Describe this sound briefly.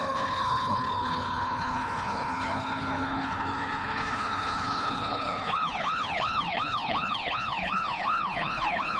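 Several fire-engine sirens sounding together, their pitches slowly gliding down and winding up again.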